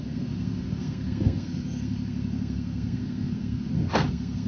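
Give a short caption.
Car engine idling with a steady low hum.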